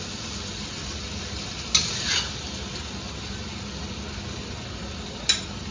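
Metal spatula stirring and scooping in a wok of frying eggplant and bitter gourd, over a steady sizzle and a low hum. Two sharp knocks of the spatula come about one and a half seconds in and again about five seconds in.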